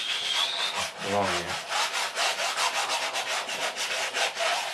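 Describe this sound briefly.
Oil-paint-loaded brush scrubbing back and forth on a stretched canvas in quick, even strokes, laying in the base colour of the grass wet-on-wet.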